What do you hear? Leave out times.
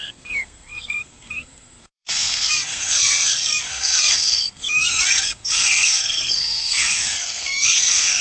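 Sooty-headed bulbul nestlings begging.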